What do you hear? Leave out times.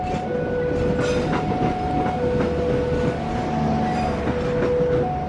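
Passenger train coaches rolling past with a steady clickety-clack of wheels over rail joints, while a level-crossing warning alarm repeats a high-low two-tone chime.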